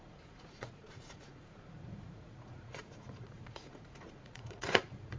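Paper being folded and creased by hand: a few faint rustles and clicks, then a louder crinkle near the end.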